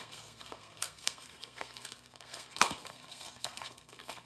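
A Plan B One-Step cardboard carton being torn open by hand: irregular crinkling and ripping with a few sharp tears, the loudest nearly three seconds in.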